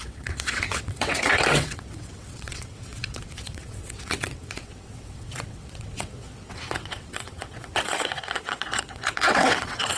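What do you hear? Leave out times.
Plastic slime tubs and packets being handled and opened: crinkling and tearing plastic with sharp clicks and taps, in several short bursts with quiet pauses between.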